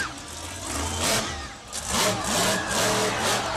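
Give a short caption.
Madusa monster truck's supercharged V8 engine revving hard in repeated bursts, rising and falling as the truck wheelies and jumps.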